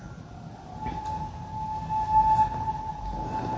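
A faint, steady single-pitched tone starting about half a second in and held to the end, loudest midway, over a low background rumble.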